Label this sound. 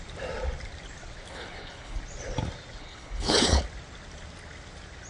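breathing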